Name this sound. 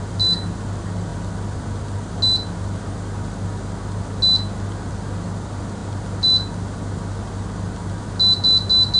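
hair curler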